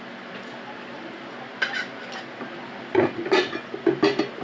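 Tableware clatter while eating and drinking: a bowl, a spoon and a drinking glass click and knock a few times. There is one click near two seconds in, then a run of sharp knocks over the last second and a half.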